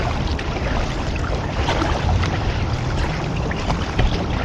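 Water lapping and splashing against a kayak's hull as it is paddled along, with small scattered drips and splashes, over a low rumble of wind on the microphone.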